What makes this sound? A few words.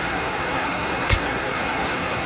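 knock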